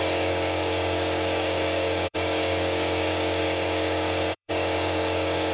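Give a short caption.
A motor runs with a steady mechanical hum while a pressurised engine-flush canister feeds cleaning fluid into the engine. The sound cuts out abruptly for an instant several times.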